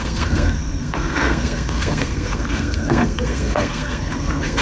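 Paper planner being opened and its pages handled: soft rustling of paper with a few sharp taps or clicks, three of them standing out.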